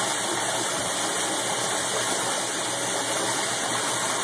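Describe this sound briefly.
Large fish tank's water circulation and rising air bubbles, a steady even rush of water.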